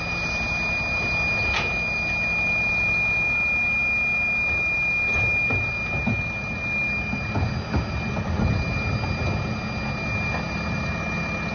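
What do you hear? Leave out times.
Mack LEU garbage truck with a McNeilus Autoreach automated side-loader arm.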